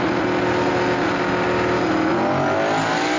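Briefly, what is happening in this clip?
Turbocharged Ford Falcon drag car's engine running loudly at low revs as it creeps into stage.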